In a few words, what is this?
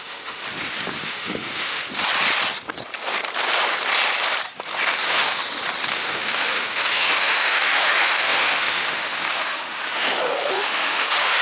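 skiing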